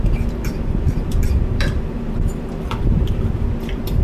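Metal forks clicking and scraping against a plastic bowl and a plastic meal tray while eating tuna salad: scattered light clicks, a sharper one about two seconds in, over a low steady hum.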